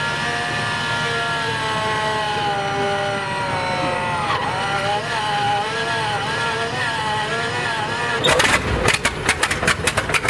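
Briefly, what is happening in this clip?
Bristol Hercules 14-cylinder supercharged radial aero engine being started on a test stand.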